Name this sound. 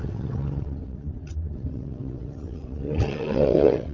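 car engine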